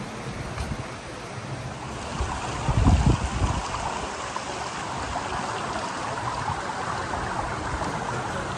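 Steady rush of running water from a stream, with a brief low rumble of wind on the microphone about two and a half seconds in.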